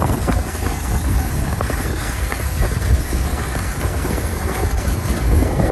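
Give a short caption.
Wind buffeting the microphone as a skier descends, over the hiss of skis sliding on groomed snow.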